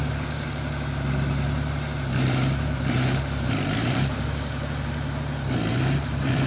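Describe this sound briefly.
Bulldozer's diesel engine running steadily while it demolishes a house, with repeated sharp cracks, clanks and clatter of the structure breaking, coming in clusters.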